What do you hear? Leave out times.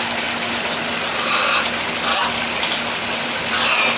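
Steady splashing of running water from a garden pond, with a faint steady hum under it. About eight short, croaky parrot calls are scattered through it.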